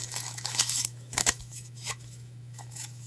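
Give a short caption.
Baseball cards being handled and slid into clear plastic soft sleeves.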